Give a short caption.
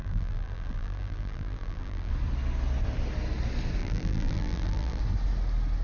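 Cars passing on a wet, slushy street, their tyres hissing.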